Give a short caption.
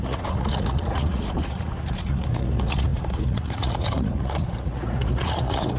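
Hard-bodied fishing lures clicking and rattling against each other and a plastic tackle box as they are rummaged through, with a plastic lure packet crinkling, over a steady low rumble of wind and water.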